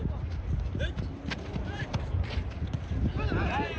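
Players shouting to each other during a soccer match, with short calls scattered through and a cluster of shouts near the end, over a steady low rumble of wind on the microphone. A couple of sharp knocks about a second in.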